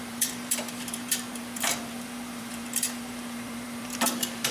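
Metal tongs clicking against the cooking grate of an Oklahoma Joe's Highland smoker as chicken wings are flipped over: scattered sharp clicks, with a quick run of them near the end, over a faint steady hum.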